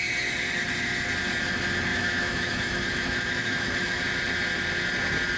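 CNC vertical mill cutting metal with an end mill under flood coolant: a steady, high-pitched machining whine from the spindle and cutter, with coolant spraying.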